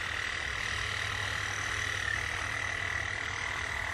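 A dense, steady chorus of frogs calling, with one constant high trill running through it.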